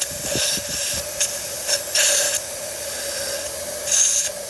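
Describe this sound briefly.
Vacuum suction through a thin nozzle drawing loosened carbon and cleaning foam out of an engine's intake port. It makes a loud steady hissing rush with a steady whistle-like tone through most of it and several brief louder surges.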